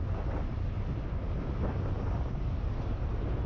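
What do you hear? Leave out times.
A vehicle running steadily, a continuous low rumble of engine and road noise.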